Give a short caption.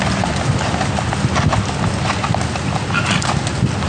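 Hoofbeats of a ridden horse moving over a dirt arena: a steady run of dull knocks.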